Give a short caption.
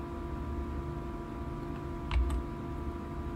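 Occasional clicks of computer keyboard keys and a mouse button, about seven separate taps spread irregularly, over a faint steady electrical hum.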